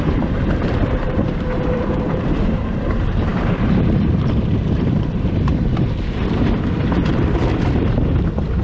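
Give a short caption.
Wind buffeting the microphone over the steady rumble of a Hecht 59399 Army electric ATV on the move.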